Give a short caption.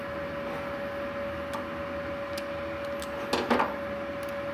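Steady hum of a switched-on Multipro MIG 200G SP inverter welding machine.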